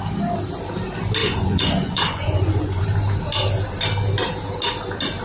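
A perforated steel skimmer clinking sharply against the side of a steel kadhai, about nine irregular taps starting over a second in, while a coriander vadi is turned in hot oil. Under the taps, the oil gives a faint sizzle.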